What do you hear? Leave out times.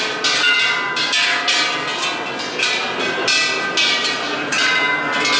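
Rows of hanging metal temple bells struck one after another by people walking past.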